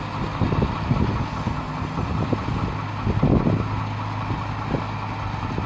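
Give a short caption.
Heavy diesel engine idling steadily, with several sharp metallic clanks and knocks at intervals.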